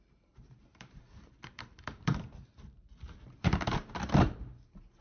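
Cardboard shipping box being torn open by hand: crackling and clicking of packing tape and cardboard in irregular bursts, loudest about three and a half seconds in.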